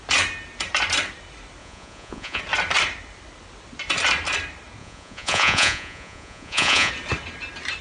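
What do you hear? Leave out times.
Hand-lever metal shrinker clamping the flange of a sheet-steel patch panel.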